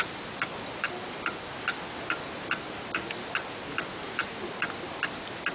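Antique mechanical clock movement ticking steadily, about two and a half even ticks a second: the clock is running in beat.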